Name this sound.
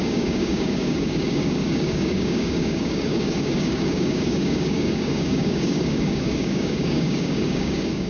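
jet engine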